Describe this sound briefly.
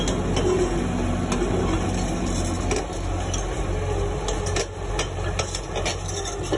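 Caterpillar crawler bulldozer's diesel engine running steadily.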